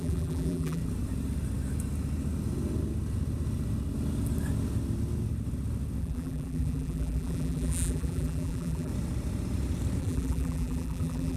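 Harley-Davidson Street Glide Special's Milwaukee-Eight V-twin engine running steadily at low road speed, heard from the rider's seat.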